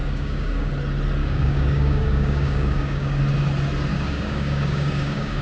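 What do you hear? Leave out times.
Motor yacht's engine running steadily at low speed while the boat moves slowly through a marina, a low throbbing hum under a rumble.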